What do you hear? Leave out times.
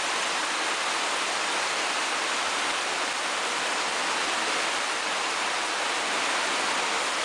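Heavy rain pouring down in a steady hiss.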